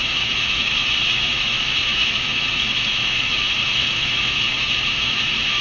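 Steady, even hiss with no clear source, plus a few faint high ticks about four seconds in.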